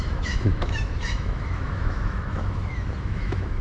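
A bird giving a quick series of short, pitched calls in the first second and a half, over steady low outdoor noise.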